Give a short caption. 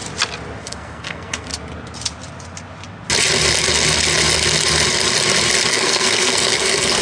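A run of clicks and taps.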